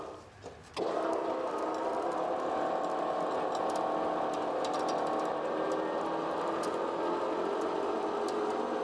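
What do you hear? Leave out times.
Vintage Dodge M37 off-road wrecker running its winch to pull a truck: a steady mechanical whir over the running engine.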